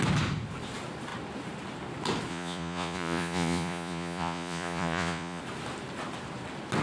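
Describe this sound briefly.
Aikido students being thrown and landing on a mat.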